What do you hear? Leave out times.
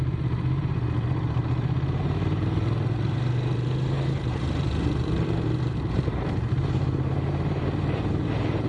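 Ducati Monster's V-twin engine idling at a standstill.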